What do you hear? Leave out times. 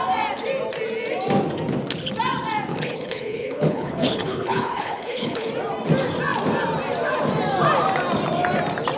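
A basketball being dribbled on a hardwood gym floor, with many short bounces and sneakers squeaking on the court as the players cut and move.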